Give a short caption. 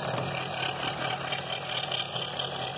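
Scroll saw running with a number 5 blade, cutting through a stacked pair of wooden gear blanks.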